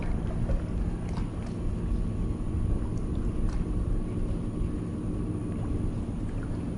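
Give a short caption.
Steady low rumble and hum of traffic crossing the highway bridge overhead, heard from beneath the deck.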